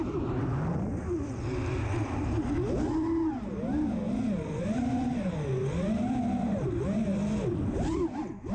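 Racing quadcopter's brushless motors and propellers whining in flight. The pitch rises and falls about once a second as the throttle changes, over a low rush of air, and the sound drops briefly near the end.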